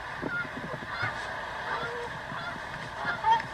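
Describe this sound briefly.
A flock of waterbirds calling.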